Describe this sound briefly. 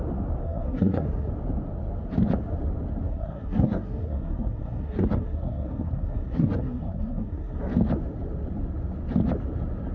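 Steady road and tyre rumble inside a car driving on a snowy highway.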